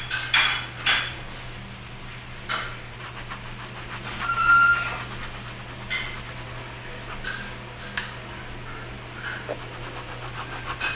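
Graphite pencil scratching across paper in quick, irregular shading strokes, over a steady low hum.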